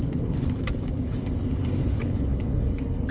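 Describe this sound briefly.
Steady low road and engine rumble inside a vehicle's cab while driving, with scattered faint ticks.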